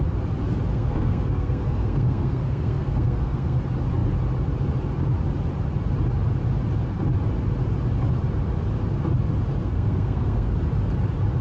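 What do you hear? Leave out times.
Inside the cabin of a Citroën C3 1.0, whose three-cylinder engine is cruising at high highway speed of around 150 km/h. There is a steady low engine drone under an even rush of tyre and road noise.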